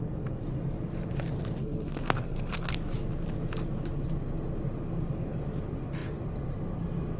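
Whole spice seeds crunching and crackling in scattered short clicks, the densest just after the second second, over a steady low hum.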